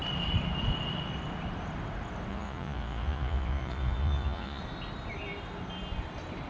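Steady outdoor background noise, mostly a low rumble, with a few faint thin high tones coming and going.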